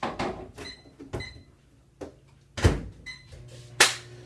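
A microwave oven being loaded and started: several knocks and thunks from the door and keypad, a few short high beeps, then a steady low hum as it starts running.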